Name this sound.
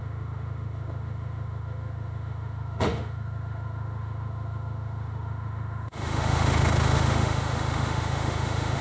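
truck horn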